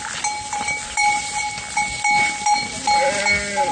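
A sheep's bell clanking at uneven intervals, two or three strikes a second, as the flock moves and grazes. About three seconds in, a sheep bleats once.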